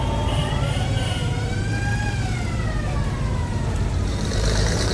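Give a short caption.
Old cars driving slowly past in a street parade, their engines rumbling low under the voices of onlookers.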